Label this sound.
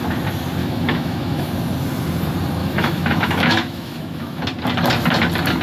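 backhoe loader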